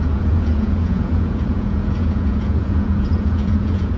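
Car cabin noise at motorway speed: a steady, loud rumble of tyres and engine with a low, even hum.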